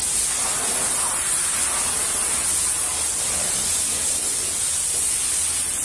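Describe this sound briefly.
Steady, loud hiss of a pressure-washer water jet spraying a truck cab.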